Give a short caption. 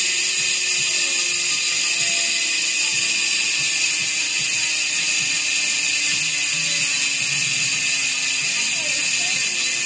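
ARC MT009 rear hub's ratchet freehub clicking as the spun rear wheel coasts: a steady, fast, fine-toothed high buzz that slowly slows as the wheel loses speed. The hub is still as loud after seven months of use.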